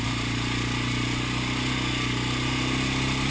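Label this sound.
ATV engine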